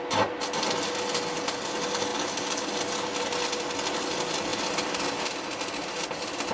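DC stick (MMA) welding arc from an inverter welder: a few sputtering crackles as the electrode strikes, then a steady crackle and hiss that cuts off shortly before the end.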